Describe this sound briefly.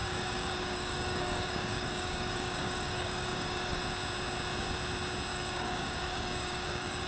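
Electric motor and propeller of an RMRC Penguin FPV plane running at a steady cruise, heard from the onboard camera: a constant whine of several fixed tones over steady wind rush.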